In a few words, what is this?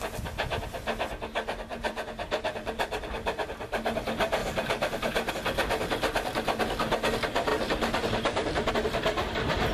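steam locomotive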